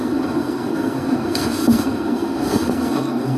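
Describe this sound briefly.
Handling things at a desk.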